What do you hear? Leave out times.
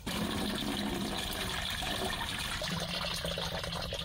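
Thick fermented manure-and-weed liquid fertilizer sloshing and splashing as it is stirred with a stick and poured through a cloth strainer into a bucket.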